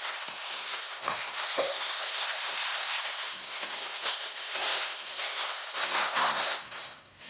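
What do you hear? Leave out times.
Aluminium foil crinkling and crackling as it is unrolled, crumpled and pressed by hand into a metal baking tin, in bursts with short pauses between.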